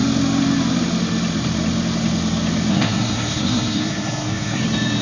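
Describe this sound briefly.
Diesel engine of a JCB backhoe loader running under load, its revs rising and falling as it drives with a full front bucket and lifts the bucket.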